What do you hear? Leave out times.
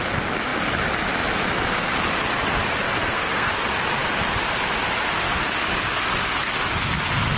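Heavy rain pelting a Coleman nylon tent, heard from inside as a loud, steady hiss.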